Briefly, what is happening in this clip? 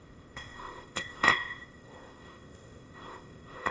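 Silicone spatula spreading cheesecake filling in a stoneware pie dish: scattered clinks and taps of the spatula against the dish.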